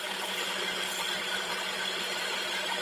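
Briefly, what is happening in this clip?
Wood lathe running steadily with a low hum while hand-held turning chisels and a parting tool scrape and cut a spinning teak chair leg, a continuous rasping hiss of wood being shaved.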